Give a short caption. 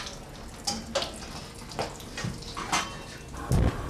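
Kitchen clatter.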